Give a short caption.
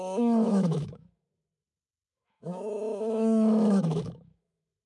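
Male lion roaring in a bout.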